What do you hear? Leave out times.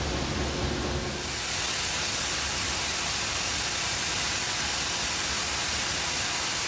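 A diesel locomotive idling with a steady low hum.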